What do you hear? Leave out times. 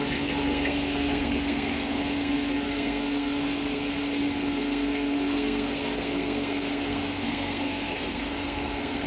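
A 20 HP blower-type pulverizer and its electric drive motor running steadily while grinding rice husk into powder: a continuous mechanical drone with a steady hum.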